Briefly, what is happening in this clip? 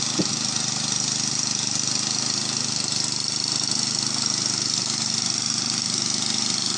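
Walk-behind two-stage snowblower's engine running steadily as it clears snow and throws it out of the chute, with a steady hiss over the engine note.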